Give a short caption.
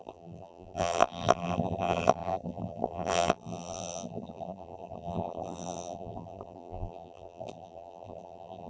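Scuba diver breathing through a regulator underwater: repeated hissing and bubbling breaths over a steady rush of water, heard muffled through the camera's housing.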